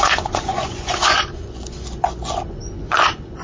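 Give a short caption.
Steel drill bits clattering and scraping against each other and a wooden workbench as they are handled and pushed around.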